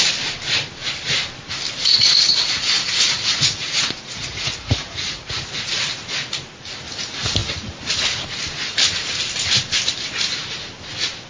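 Siamese kittens scampering and batting toy balls across carpet: soft irregular pattering and scuffling with brief rattling and crinkling of the toys.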